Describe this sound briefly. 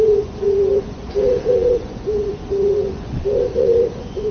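Dove cooing.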